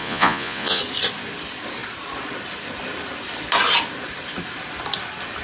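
A metal spoon stirring green beans and bacon in a stainless steel pan, giving a handful of sharp clinks and scrapes against the pan; the loudest come about three and a half and five and a half seconds in. A faint steady hiss runs underneath.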